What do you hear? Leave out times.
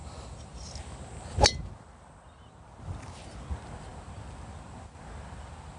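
Golf driver striking a ball.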